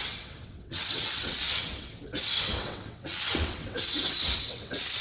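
A fighter's sharp hissing exhalations through the teeth, about five in a row roughly a second apart. Each breath goes with a punch or kick while shadowboxing a combination.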